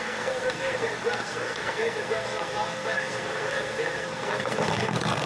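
Cardboard box being slid off its inner tray by hand, with a short burst of scraping and rustling about four and a half seconds in, over a faint steady room hum and faint distant voices.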